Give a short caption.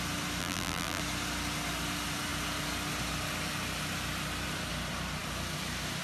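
Steady mechanical din of a busy race-car garage area, with voices in the background.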